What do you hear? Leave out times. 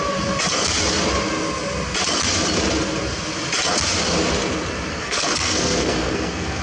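Diesel pile hammer driving a pile.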